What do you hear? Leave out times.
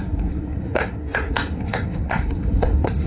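Silicone pop-it fidget toy, its bubbles pressed through one at a time by fingers, each giving a sharp pop.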